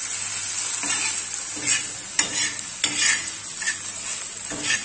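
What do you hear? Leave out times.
Chopped onions and tomatoes sizzling in oil on a flat tawa griddle, with a metal spatula scraping and tapping the pan as they are stirred.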